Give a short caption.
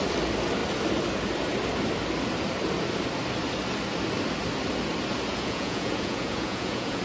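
Lionel O gauge steam locomotive and its cars running on three-rail metal track: a steady rushing rumble of the wheels on the rails.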